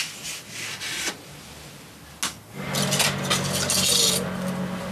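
A feather brush sweeping the rim of a sunken charcoal hearth in a few soft strokes. Then, about halfway, a sharp click, followed by metal charcoal tongs clinking and scraping against pieces of charcoal as the charcoal is laid to heat the tea water. A low steady hum runs under the second half.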